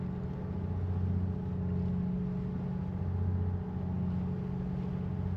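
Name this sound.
boat engine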